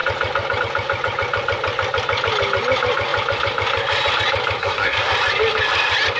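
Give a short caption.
A two-wheel hand tractor's single-cylinder diesel engine running with a steady, rapid, even beat.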